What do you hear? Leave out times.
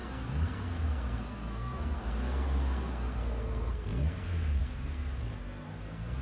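A car engine rumbling low and revving as the car pulls away.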